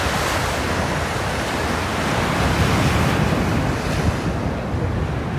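Small ocean waves breaking and washing up a sandy beach: a steady rushing hiss of surf that thins out somewhat over the last couple of seconds.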